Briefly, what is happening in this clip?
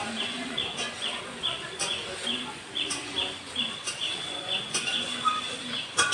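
Birds calling outdoors.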